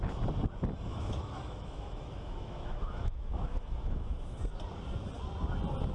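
Heavy wind buffeting the microphone of a camera mounted on a swinging pirate-ship ride as the boat swings through its arc, easing a little midway and building again.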